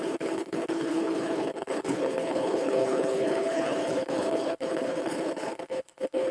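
Recorded sound-art piece played loud over loudspeakers: a steady noisy drone with several held tones. A few of the lower tones fade in the middle and come back near the end.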